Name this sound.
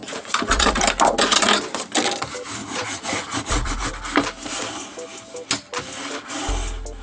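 paper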